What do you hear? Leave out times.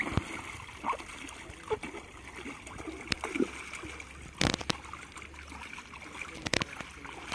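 Lake water splashing and sloshing as a lifeguard wades through the shallows, towing a casualty on a rescue tube to the shore, with a few sharp knocks along the way.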